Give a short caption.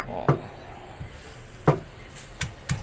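Pestle pounding garlic, shallots, chillies and dried anchovies into sambal in a mortar.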